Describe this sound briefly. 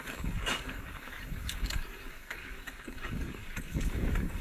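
Full-suspension mountain bike riding over a rocky trail: a steady low rumble from the tyres on rock, with many sharp knocks and rattles from the bike.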